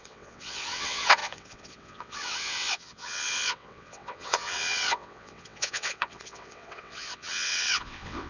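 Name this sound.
cordless drill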